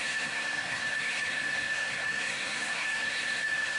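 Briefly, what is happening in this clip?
Jet engines idling, a steady whine with one strong high-pitched tone held over a rushing noise, unchanging throughout.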